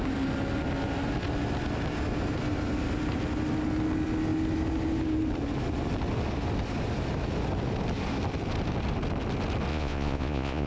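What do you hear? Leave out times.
Honda CB500 parallel-twin motorcycle at speed on a race circuit, recorded onboard.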